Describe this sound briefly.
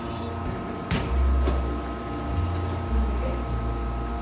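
Espresso machine work: clicks and knocks of a metal portafilter being handled and locked into the group head.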